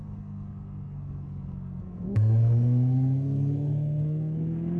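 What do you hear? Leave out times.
Straight-piped BMW E92 M3 V8 exhaust.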